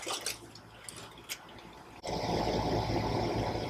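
A few faint handling ticks, then a steady low hiss that starts abruptly about two seconds in.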